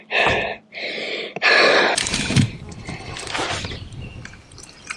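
Excited breathy whispers and gasps, then a knock and scattered clatter from handling a fish and a landing net on a boat deck.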